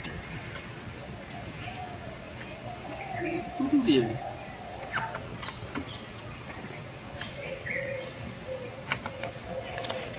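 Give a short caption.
Steady high-pitched chorus of forest insects, with scattered short calls in the background and one sharp click late on.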